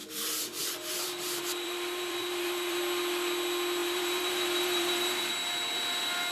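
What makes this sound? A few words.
sanding block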